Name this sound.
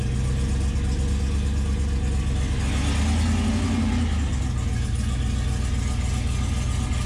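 car engine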